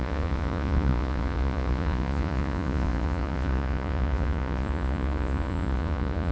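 Steady city traffic noise: an even hum of engines and tyres with a low rumble, and a faint low drone that fades in and out.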